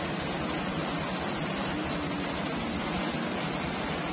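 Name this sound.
waterfall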